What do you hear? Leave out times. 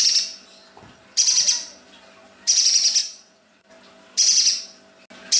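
Pijantung gunung spiderhunter calling.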